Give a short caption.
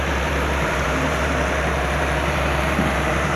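Heavy diesel engine of a Hitachi wheeled excavator running steadily with a low, even hum.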